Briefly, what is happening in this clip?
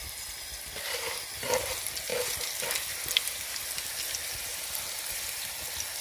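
Food frying in a cast-iron skillet.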